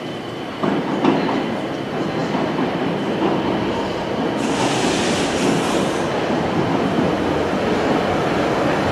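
London Underground track recording train, 1960 Stock driving motor cars with a 1973 Stock trailer, approaching through the tunnel into the station. Its rumble jumps up suddenly about half a second in, then grows steadily louder, with a brief high hiss about four and a half seconds in.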